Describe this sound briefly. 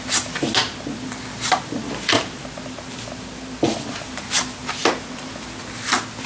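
Tarot cards being drawn off a deck and laid down one at a time on a cloth-covered table.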